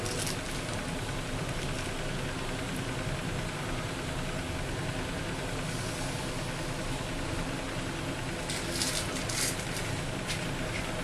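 Small electric motor of a rotating display turntable running with a steady low hum. A few brief scratchy clicks come about eight and a half to nine and a half seconds in.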